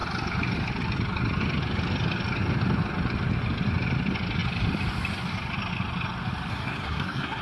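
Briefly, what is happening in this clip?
ChME3 diesel shunting locomotives, each with a six-cylinder ČKD diesel, working a loaded freight train.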